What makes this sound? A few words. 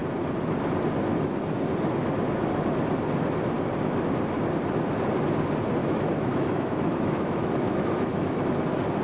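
factory machinery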